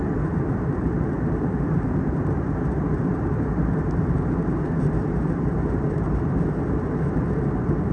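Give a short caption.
Steady in-flight cabin noise inside an Airbus A321neo during descent: an even rush of airflow with a low engine hum underneath.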